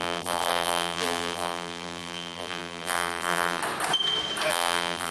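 Table tennis rally: the ball clicking sharply off the paddles and the table in quick succession, with clicks from neighbouring tables and voices in the hall behind. A short high squeak about three and a half seconds in.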